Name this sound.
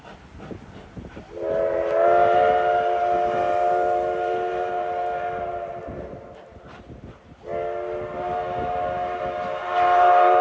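steam whistle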